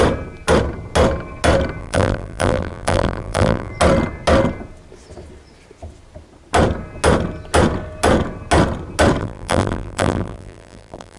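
Hammer blows on metal at about two a second, each with a short metallic ring: a run of about ten, a pause, then about eight more. The blows are knocking at a seized fastener on an alternator that will not come undone.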